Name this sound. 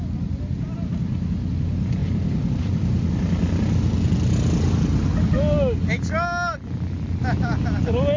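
motorcycle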